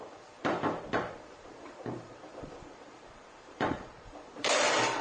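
Foosball table in play: the ball knocks sharply off the rod figures and walls a few times, then a hard bang about four and a half seconds in with a short ringing tail, a hard shot hitting the goal.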